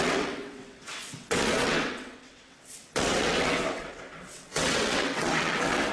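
A sledgehammer striking a small metal wall safe: five heavy blows about one and a half seconds apart, each ringing out and fading before the next.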